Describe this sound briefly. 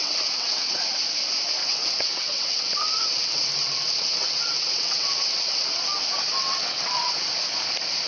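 Steady high-pitched drone of a cicada chorus, even in loudness throughout, with a few faint short chirps and faint distant voices.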